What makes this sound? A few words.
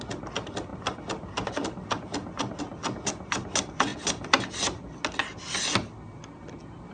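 hand saw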